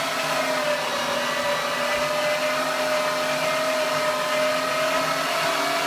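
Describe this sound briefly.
Geepas electric meat grinder running steadily as onion pieces are fed through and minced.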